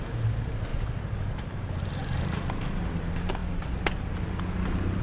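Steady low rumble of city traffic and riding noise on a cyclist's camera, with an engine-like hum underneath. Scattered sharp clicks and ticks run through it, the loudest about three and a half seconds in.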